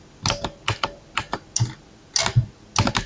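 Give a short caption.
Keys of a 60% keyboard being pressed.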